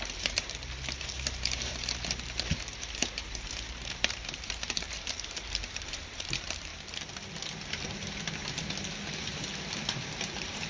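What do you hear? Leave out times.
Light rain with close drops ticking in a steady patter.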